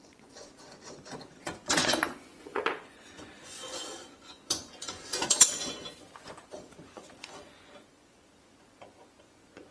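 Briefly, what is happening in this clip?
Cordless drill boring into a flat steel bracket.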